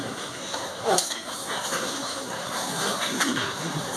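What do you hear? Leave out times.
Classroom background.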